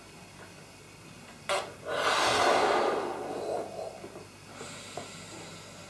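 A person blowing up a rubber balloon: a brief sharp puff about one and a half seconds in, then a long breathy blow of air into the balloon that fades away over about two seconds.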